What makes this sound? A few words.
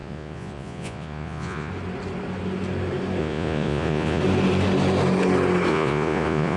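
motor vehicle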